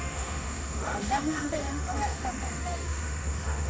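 Steady high-pitched insect drone of crickets in tropical vegetation, with faint voices briefly in the middle.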